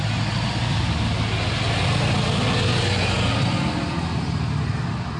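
Steady low rumble of a motor vehicle's engine running, with a hiss that swells about two to three seconds in and then eases.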